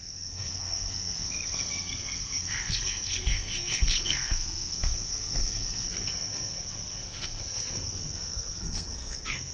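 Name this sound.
insects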